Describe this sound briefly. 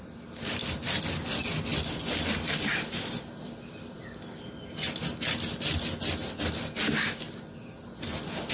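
Large kitchen knife sawing the rind off a whole pineapple on a wooden chopping board. It comes in runs of rasping, crunchy strokes through the tough skin, with short pauses between them and a few sharp knocks of the blade on the board.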